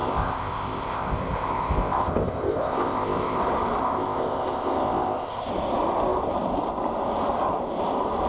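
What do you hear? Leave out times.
Longboard's urethane wheels rolling fast on asphalt.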